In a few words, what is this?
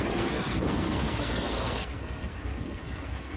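boat wind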